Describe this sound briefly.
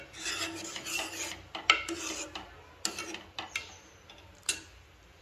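Metal spoon stirring a stainless-steel pot of payasam, clinking and scraping against the pot's sides and bottom.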